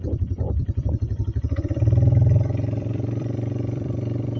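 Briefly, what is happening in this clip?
Four-wheeler (ATV) engine running with a quick, even pulsing.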